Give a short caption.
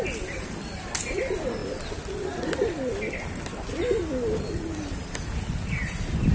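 A flock of domestic pigeons cooing over and over, calls overlapping, with a few higher chirps.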